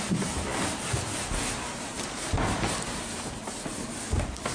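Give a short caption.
Handling noise from a handheld camera being carried and panned: irregular rubbing and scraping with a few soft thumps.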